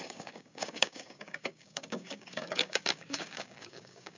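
Clear plastic blister packaging crinkling and clicking as a diecast toy car is worked out of it by hand: a run of irregular sharp clicks and crackles, the sharpest about a second in.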